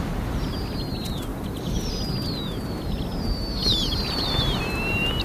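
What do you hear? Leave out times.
High, thin bird calls, each sliding down in pitch, about eight of them with some overlapping, over a steady low rumble.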